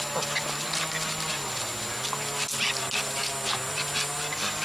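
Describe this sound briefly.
Two-month-old Jagdterrier puppies whimpering and whining in wavering, drawn-out cries, several times, over frequent small clicks and scuffles.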